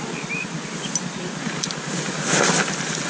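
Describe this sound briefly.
Steady outdoor background noise by a pond.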